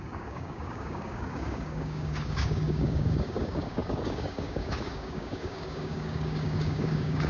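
Wind rushing on the microphone from a moving car, over the car's low road rumble; a steady low hum comes in twice, about one and a half seconds in and again about five and a half seconds in.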